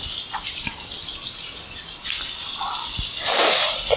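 Kitchen tap running faintly into a sink as hands are washed, with a couple of light clicks and a louder rush of water a little after three seconds in.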